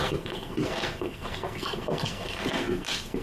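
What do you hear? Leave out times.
A person slurping and chewing instant ramen noodles from a pot with a fork: a string of short, irregular mouth sounds.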